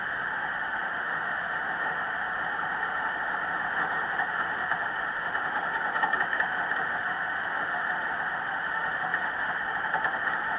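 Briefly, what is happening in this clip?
Dirt modified race car's engine heard from its onboard camera, running steadily at moderate speed in traffic.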